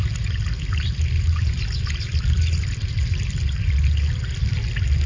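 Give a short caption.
Wind buffeting the microphone outdoors: a steady low rumble that swells and fades unevenly.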